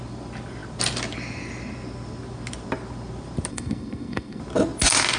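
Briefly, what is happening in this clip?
Plastic Lego bricks clicking and clattering as they are handled and pressed together, in scattered light clicks.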